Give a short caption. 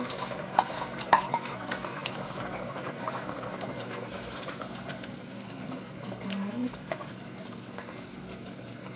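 A spoon scraping and clinking in a small enamel saucepan as browned roux is scraped out into a pot of cabbage in tomato sauce and stirred in, with scattered sharp clinks.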